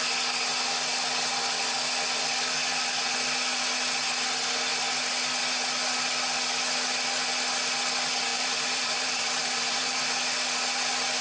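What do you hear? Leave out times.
Benchtop milling machine running steadily with an edge finder in its spindle: a constant motor hum with a whine above it, unchanging throughout.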